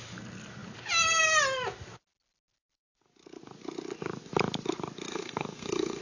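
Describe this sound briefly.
House cats.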